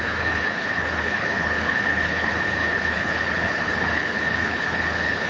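Extrusion lamination plant running: a steady machine noise with a constant high whine and a low hum underneath.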